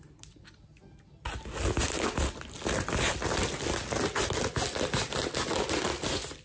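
Kraft paper mailer envelope crinkling as it is cut open with scissors, with many sharp clicks, starting about one and a half seconds in.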